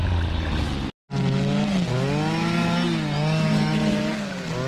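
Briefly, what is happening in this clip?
Brush cutter with nylon trimmer line running.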